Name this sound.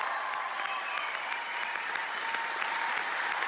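applause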